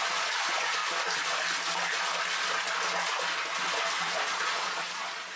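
Water pouring in a steady gush from a plastic jerrycan and splashing into a large water drum that already holds some water.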